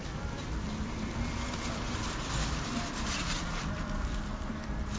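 Steady low rumble of outdoor street background noise, with rustling of plastic bags and foam takeaway boxes being handled in the middle.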